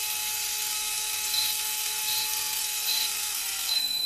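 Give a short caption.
Daiwa Hyper Tanacom 500F electric fishing reel's motor winding in line with a steady whine while the line counter counts down.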